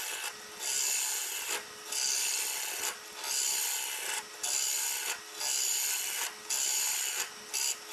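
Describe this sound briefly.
Turning tool cutting the inside of a wooden bowl spinning on a wood lathe: a loud scraping rush of shavings peeling off, in repeated passes.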